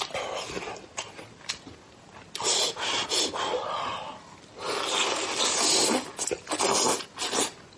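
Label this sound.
chewing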